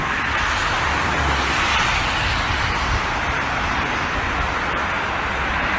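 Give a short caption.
Airbus A380's jet engines on a crosswind landing approach, a steady rushing noise.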